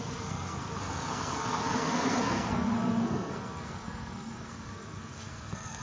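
Noise of a passing road vehicle, swelling to a peak about two and a half seconds in and then fading.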